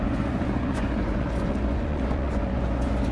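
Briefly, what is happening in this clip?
Mini excavator's diesel engine running steadily as the machine travels on its tracks, with a few sharp clicks and knocks along the way.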